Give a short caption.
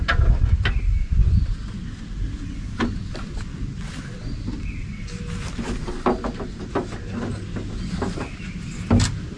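Irregular clicks, knocks and rattles of hands and hardware working inside a pickup's steel door shell while a side mirror's mounting nuts are fitted by reaching through the door's openings. The knocks come singly and in small clusters.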